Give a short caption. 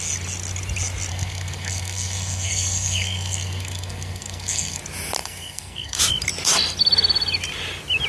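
Fishing reel ticking in two short runs of rapid, even clicks as the line is worked, with a few sharp knocks from handling the rod in between.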